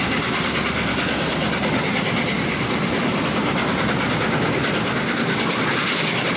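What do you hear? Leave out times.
Steam locomotive 60163 Tornado, a three-cylinder Peppercorn A1 Pacific, working hard up a steep bank with a heavy exhaust as it approaches.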